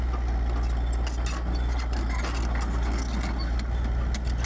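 Komatsu PC78UU mini excavator's diesel engine running steadily, with scattered light clicks and knocks over it.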